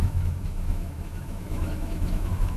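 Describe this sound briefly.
Moving train's running noise: a steady low rumble.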